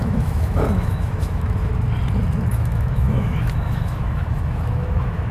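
Dogs playing together, with two short falling-pitch vocalisations near the start and a few fainter ones later, over a steady low rumble.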